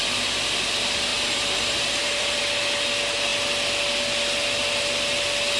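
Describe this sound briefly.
Sliding-table table saw running with a steady whine.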